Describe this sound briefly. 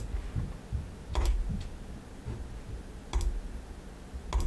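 Computer mouse clicks.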